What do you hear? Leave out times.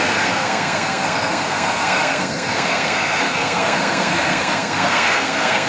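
Heat gun blowing a steady rush of hot air onto an aluminium hub, heating it so it expands to fit over a slightly oversized motor shaft.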